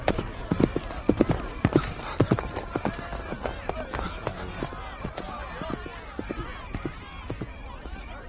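A horse's hoofbeats clattering as it sets off and goes away, loud and rapid at first and fading over the next several seconds, with a murmur of voices underneath.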